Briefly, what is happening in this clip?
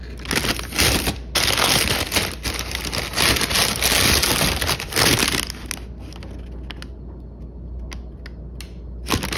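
Brown kraft-paper bakery bags crinkling as hands open and handle them, in four bouts of rustling with short quiet gaps between.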